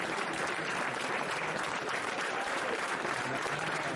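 Large crowd applauding, a dense steady clatter of many hands clapping.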